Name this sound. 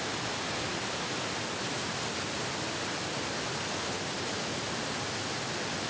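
stream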